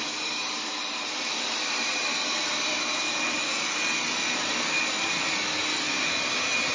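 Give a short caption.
Lambot A1 robot vacuum running steadily on a hardwood floor, its suction fan and brushes giving a constant whine at a few fixed pitches over a hiss.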